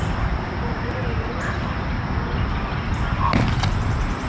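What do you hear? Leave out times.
Low, steady outdoor background at a baseball field, with faint distant voices.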